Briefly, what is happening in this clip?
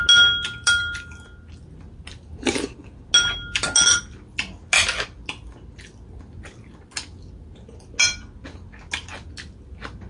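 Metal spoon and chopsticks clicking and clinking against ceramic bowls and plates, a few strikes ringing on briefly as a clear tone, with chewing between them.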